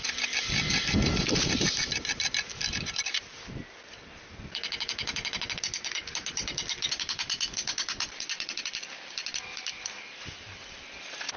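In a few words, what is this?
hatchet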